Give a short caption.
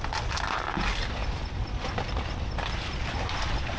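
Corn leaves rustling and brushing as corn is picked by hand, with several louder crackling bursts and sharp snaps of ears being broken off the stalks.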